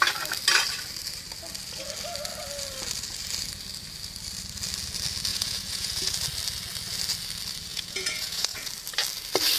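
Peanuts, lentils, chillies, onions and tomato frying in a little oil in an iron kadai: a steady sizzle, with a spatula stirring and scraping through the mix, clicking against the pan near the start and again near the end.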